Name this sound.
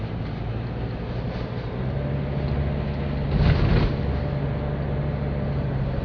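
car interior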